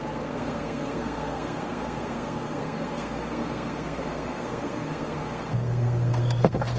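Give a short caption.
Steady motor hum of gelato-making machinery, with a few light clicks.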